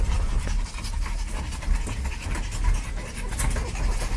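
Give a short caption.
Dogs panting steadily, with scattered light clicks and knocks as a puppy paws at a wire cage.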